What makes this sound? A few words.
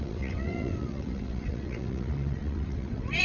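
cat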